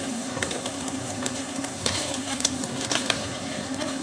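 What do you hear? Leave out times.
Minced meat sizzling in a frying pan, stirred with a wooden spoon.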